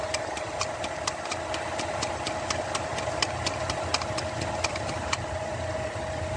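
Car engine idling with the air conditioning running during a refrigerant recharge from a can: a steady low rumble with a constant whine over it. Sharp, even ticking, about four a second, runs over it and stops about a second before the end.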